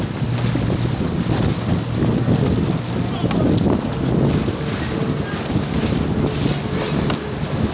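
Wind buffeting the microphone over a small boat's motor running steadily, with water splashing.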